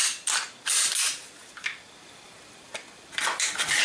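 Sharp clicks and clacks from a Glock pistol and its holster being handled: several quick ones in the first second and a half, a lone click a little later, then a short cluster near the end.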